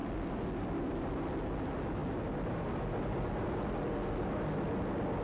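Atlas V rocket's RD-180 main engine and solid rocket boosters firing during ascent: a steady rushing noise with a strong low rumble, unchanging throughout.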